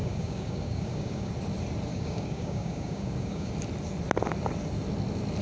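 Steady low rumble of road and engine noise inside a car driving along a highway. A brief short pitched sound cuts in about four seconds in.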